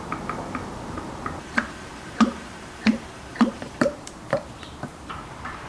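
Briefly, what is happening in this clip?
Motor oil glugging out of a plastic jug into a funnel in a motorcycle engine's oil filler.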